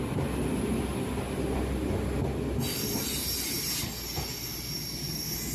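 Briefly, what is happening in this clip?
NI Railways Class 4000 diesel multiple unit pulling out past the platform.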